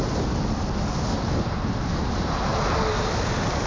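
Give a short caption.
A car driving along a road, giving a steady, even rumble of road and engine noise.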